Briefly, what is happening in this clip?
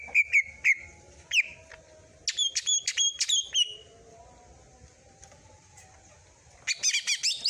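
Greater green leafbird (cucak ijo) singing in loud bursts of sharp, rapid whistled notes.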